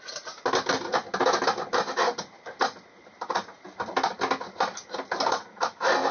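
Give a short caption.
Solid-wood sliding cabinet doors being handled and fitted into their tracks: a busy run of wooden knocks, clacks and rattles.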